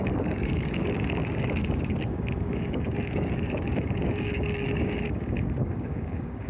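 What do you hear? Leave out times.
Ride noise from a GoTrax electric scooter rolling across a bridge deck: steady low rumble with rattling and clicking, and wind on the microphone.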